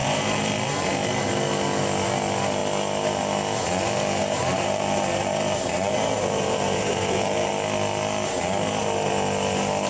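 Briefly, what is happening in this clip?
A steady motor-like drone with several held tones that waver slightly now and then.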